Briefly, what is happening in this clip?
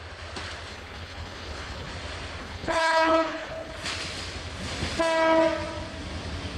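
EMD GT18LA-2 meter-gauge diesel locomotive approaching with its engine rumble and the click of wheels on the rails growing louder.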